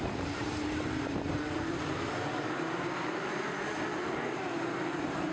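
A pack of BriSCA F2 stock cars racing through a bend, several engines running hard together, with one held engine note rising slightly and then steadying.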